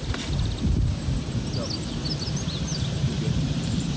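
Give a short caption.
A golf iron striking the ball on a short approach shot.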